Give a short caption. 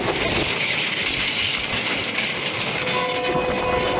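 Passenger train running over a river bridge, heard from aboard: a loud, steady rattle and rumble of wheels on rails.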